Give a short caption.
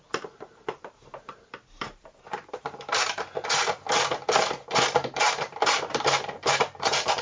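Clicks, knocks and plastic snaps of a motorcycle side cover being taken off.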